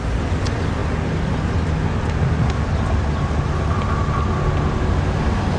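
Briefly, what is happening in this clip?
Steady road traffic noise, cars running along a city street, with a deep engine hum underneath.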